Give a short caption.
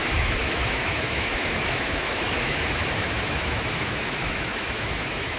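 Heavy rain pouring steadily onto trees in a summer thunderstorm, with wind moving the foliage.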